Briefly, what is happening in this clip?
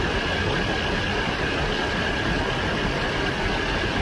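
Racing kart's engine running steadily at speed while lapping a dirt oval, heard onboard as a constant drone with a steady high whine over it.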